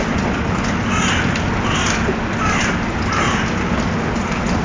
General ambiance in the abandoned coke plant, from the mechanical workshop stairs. Crows are shouting and there's a small rain.
Seraing, Belgium, 18 March 2017